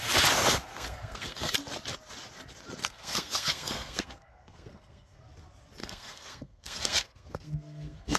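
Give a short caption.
Phone microphone rubbing against clothing as it is put into a pocket.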